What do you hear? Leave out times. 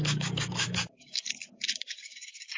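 Hand rubbing of an abrasive on a hard surface, in runs of quick back-and-forth strokes with pauses between them.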